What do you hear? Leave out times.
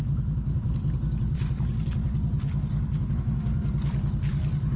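ATV engine running steadily at a constant pace, a low even rumble with a rapid pulse.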